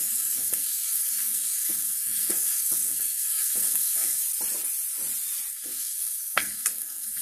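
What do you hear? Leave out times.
Masala paste of onion, ginger-garlic and chilli powder sizzling in oil in a metal kadai, stirred and scraped by a steel spoon in repeated strokes while it fries down.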